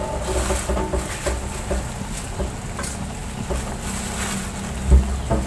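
Ground spice paste frying in a steel wok, sizzling and crackling steadily. A single knock sounds once, about four and a half seconds in.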